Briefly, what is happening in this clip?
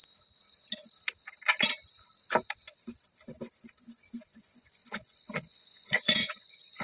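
Scattered clinks, taps and knocks of hand tools and bolts on the metal and PVC parts of a hydraulic ram pump's swing waste valve as it is put back together, with a few sharper knocks among them. A steady high insect buzz carries on behind.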